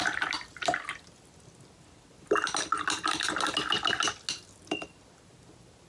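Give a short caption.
Paintbrush being swished in a glass jar of rinse water, clicking rapidly against the glass. The clicking comes in two bouts.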